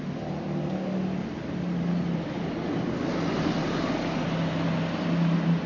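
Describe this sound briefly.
A car driving past.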